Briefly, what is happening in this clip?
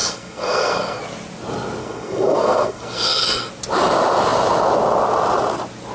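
A person slurping hot ramen broth straight from the rim of a frying pan. A series of long, noisy slurps with breaths between them.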